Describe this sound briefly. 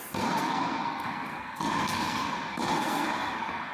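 Tennis rally.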